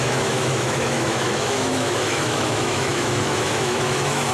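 Several dirt-track race car engines running steadily as the cars circle the track.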